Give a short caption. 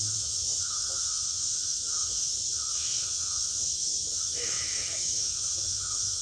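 Steady, high-pitched chorus of rainforest insects, unbroken throughout, with fainter intermittent lower calls coming and going beneath it.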